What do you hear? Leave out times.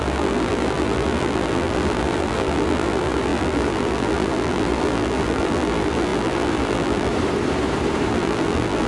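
Loud, steady rush of wind and engine drone inside an aircraft in cruise flight with its rear ramp door open, a constant hum running under the wind noise.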